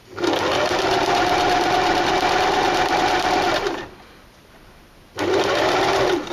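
Electric sewing machine stitching a straight seam through layered fabric. It makes one steady run of about three and a half seconds starting under half a second in, then a shorter burst of about a second near the end.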